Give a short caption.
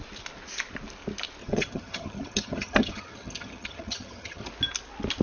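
Two people eating rice and curry with their hands, close to the mic: chewing and wet mouth smacks, with fingers mixing rice on the plates, heard as irregular sharp clicks and smacks.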